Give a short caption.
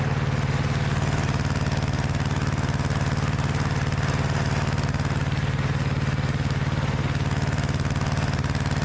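Ursus C-335 tractor's diesel engine running.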